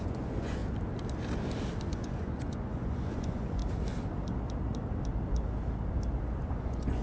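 Fixed-spool reel's clutch (drag) ticking irregularly, about three or four clicks a second, as a hooked carp pulls line against light tackle, over a steady low rumble.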